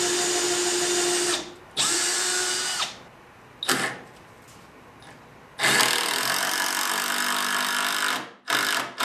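Power drill driving long deck screws into wood, running in bursts: a run of about two seconds, a brief stop, a second's run, a short blip, then a longer run of about two and a half seconds and two quick bursts near the end.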